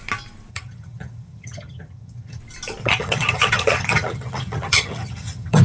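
Light clinks and knocks of a drinking vessel being handled, with a short stretch of water sound about three seconds in as the lecturer gets some water. A single dull thump near the end, like the vessel being set down.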